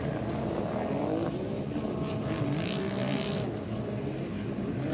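Racing runabout jet skis running at high revs, several engines at once, their pitch rising and falling as they pass.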